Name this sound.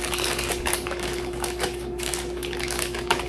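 jewelry handling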